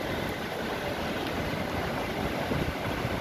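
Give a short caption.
Steady rain over a city street with a low traffic hum beneath it, an even hiss.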